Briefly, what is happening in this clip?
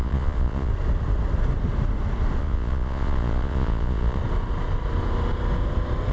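Motorcycle cruising at road speed, its engine note drifting gently up and down under a heavy, steady rumble of wind on the handlebar-mounted camera's microphone.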